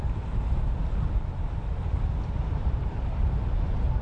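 Steady low rumble of wind on the microphone, with faint background noise of water.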